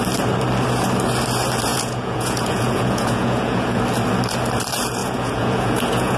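Newspaper crinkling and tearing as a teething kitten chews and claws at a strip of it, with a quick cluster of sharp crackles about four and a half seconds in.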